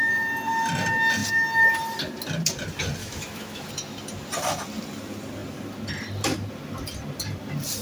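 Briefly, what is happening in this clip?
Elevator car travelling down: a steady low mechanical rumble and hum with a few clicks.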